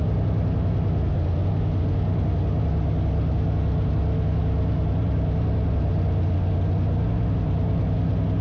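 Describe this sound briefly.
Dirt late model race car's V8 engine running loud at a nearly steady pitch.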